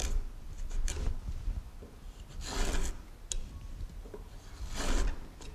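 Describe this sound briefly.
Plow plane with a 3 mm blade cutting a groove along the edge of a board.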